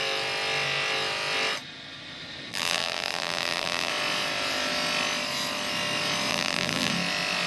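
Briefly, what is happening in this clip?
A knife blade is ground against a spinning grinding wheel on an electric grinder: a steady motor hum under a continuous rasping grind of steel on the stone.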